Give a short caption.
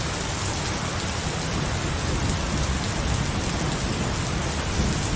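Heavy rain falling steadily.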